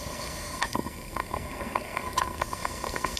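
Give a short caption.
Handling noise on a handheld camera.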